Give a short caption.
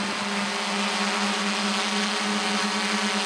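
Camera drone's propellers and motors running in flight: a steady, high-pitched whine with a hiss.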